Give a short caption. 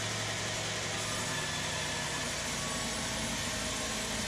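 Large sawmill band saw running steadily as it cuts a long teak log into a wide slab: a constant loud machine drone with the hiss of the blade and sawdust.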